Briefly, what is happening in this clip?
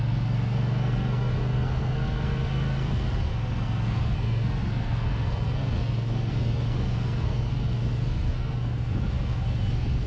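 1985 Honda VT250F Integra's V-twin engine running on the road, with wind and road noise. The engine note holds steady.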